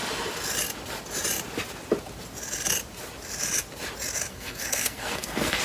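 Scissors snipping through layers of cotton fabric while trimming a seam allowance: a string of irregularly spaced snips, with the fabric rustling as it is handled.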